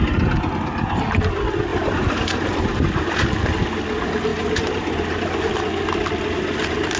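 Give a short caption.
Traxxas TRX-4 RC crawler's electric motor and gearbox whining, rising and falling in pitch as the throttle is worked, with occasional knocks of the tyres and chassis against the ground.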